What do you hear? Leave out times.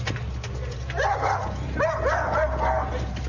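A dog barking repeatedly.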